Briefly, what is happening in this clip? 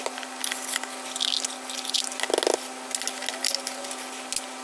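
Scattered small clicks and taps of hands working a glued wooden box and quick-release bar clamps.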